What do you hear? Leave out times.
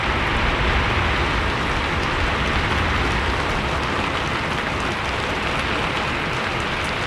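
Steady rain falling: an even hiss with many small, sharp drop ticks scattered through it.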